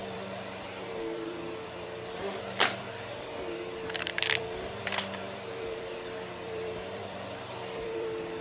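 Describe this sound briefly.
Upright vacuum cleaner running steadily on carpet, its motor pitch wavering slightly as it is pushed back and forth.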